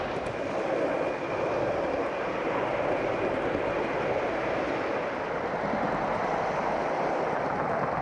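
Gauge 1 model train running on garden track: a steady rolling rush of wheels on the rails.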